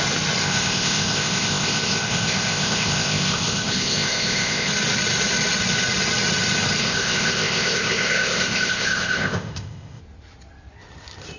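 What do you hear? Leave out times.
Electric plate grinder mill with iron grinding plates, driven by a 3-horsepower motor, running steadily while milling grain into meal.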